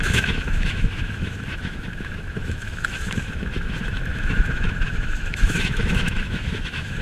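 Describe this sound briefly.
Mountain bike ridden fast down a gravel forest trail: wind rushing on the microphone and tyre noise over the gravel, with a steady high buzz under it. Sharp knocks and rattles come as the bike hits bumps.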